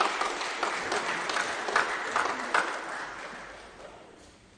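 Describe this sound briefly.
Congregation applauding.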